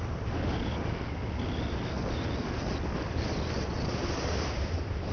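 Wind rushing over the microphone on a moving Honda PCX 125 scooter, a loud, steady, rumbling buffet with no clear engine note.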